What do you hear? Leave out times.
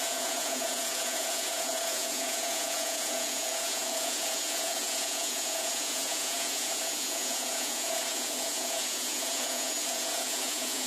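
Multi-purpose forage chopper driven by a small petrol engine, running steadily at speed with a continuous whir and a high whine while a long stalk is fed into its side chute and shredded.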